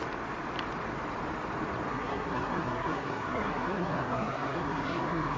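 Car engine and road noise inside the cabin of a moving car: a steady low hum under an even rush.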